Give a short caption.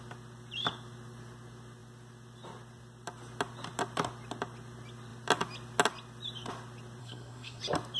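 Newly hatched guinea fowl keets peeping in short, high chirps.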